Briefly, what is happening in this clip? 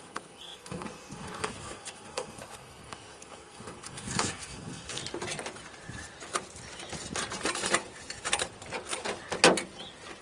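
Irregular scraping, crinkling and clicking of thin sheet metal as a round metal vent collar is worked by hand into a hole in a sheet-metal panel and its edges are crimped with the fingers.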